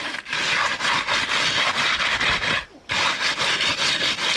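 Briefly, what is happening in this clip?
Hand float rubbing over wet concrete as the surface is smoothed: a long continuous pass.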